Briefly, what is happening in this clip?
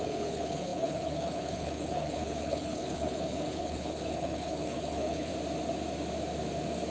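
Steady mechanical hum with a few faint clicks.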